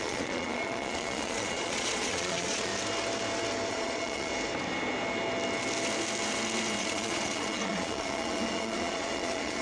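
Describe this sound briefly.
Corded stick vacuum cleaner running on carpet.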